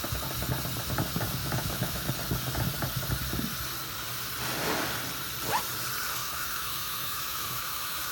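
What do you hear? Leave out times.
Foamy sponge squelching in short, wet squishes as it is squeezed in soapy water.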